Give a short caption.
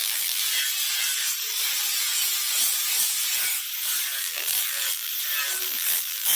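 Handheld electric angle grinder with an abrasive disc grinding the blade of a metal boat propeller: a steady abrasive hiss.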